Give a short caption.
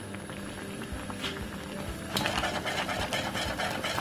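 Wire whisk stirring thick porridge in an aluminium saucepan, its wires scraping and clicking quickly against the pan.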